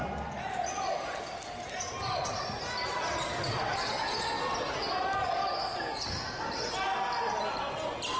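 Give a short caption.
Indoor basketball game sound in a large, echoing gym: a basketball dribbled and bouncing on the hardwood court amid players' and bench voices, with low rumbles coming and going.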